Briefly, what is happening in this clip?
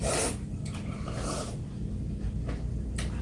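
Two people slurping ramen noodles.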